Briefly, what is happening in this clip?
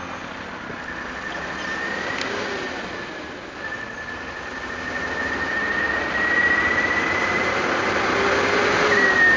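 Road traffic going past: vehicles swelling and fading by in turn.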